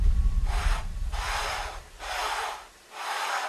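Wooden block sliding along the slot between plywood rails, four short scraping strokes of wood rubbing on wood, about half a second each.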